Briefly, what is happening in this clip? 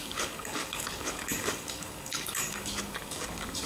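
Metal fork clinking and scraping on a plate of food, with close-up chewing and mouth sounds: a string of sharp separate clicks.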